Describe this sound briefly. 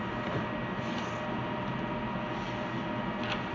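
Steady hiss and hum with a few faint thin tones, broken by a handful of short soft clicks.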